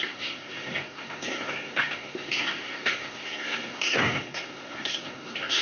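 Eating noises at a table: a man chewing a mouthful of noodles, with small irregular clicks of chopsticks and a louder knock about four seconds in.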